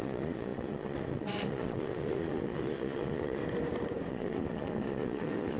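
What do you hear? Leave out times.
Motorcycle engine running steadily at cruising speed while riding, with wind rushing over the microphone.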